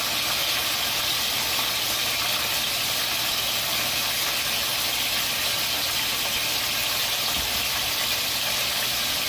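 Cut potatoes deep-frying in a pot of hot oil: a steady, even sizzle.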